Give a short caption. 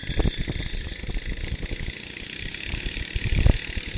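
Racing kart's engine running at speed through a lap, heard from the onboard camera, its pitch rising and falling through the corners. Irregular low buffeting hits the onboard microphone throughout.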